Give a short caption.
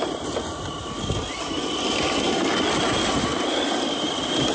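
Arrma Mojave 4S radio-controlled short course truck driving and sliding on beach gravel: the high whine of its brushless motor and drivetrain over the crunch and spray of tyres on gravel and sand.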